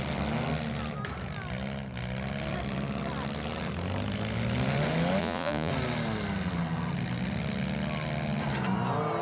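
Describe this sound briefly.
Several demolition-derby cars' engines revving up and down together, overlapping, with sharp crashes of car bodies slamming into each other several times.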